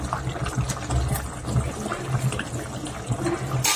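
Thick curry gravy simmering in a non-stick kadai, bubbling with many small pops over a steady background hum. Near the end a wooden spatula knocks sharply against the pan.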